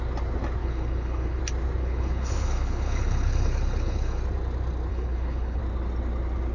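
MAN 28.464 truck's straight-six diesel engine idling steadily, heard from inside the cab. About two seconds in, the truck's air system gives a short hiss of released compressed air that fades out, after a few light clicks.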